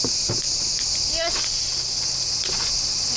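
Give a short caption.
Steady, loud, high-pitched chorus of insects shrilling.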